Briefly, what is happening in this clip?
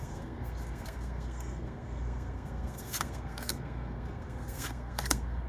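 A stack of Pokémon trading cards being flipped through one card at a time, with soft sliding and rubbing of card on card and a few sharp flicks as cards snap off the pile, over a low steady hum.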